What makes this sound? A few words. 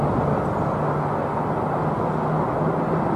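jet airliner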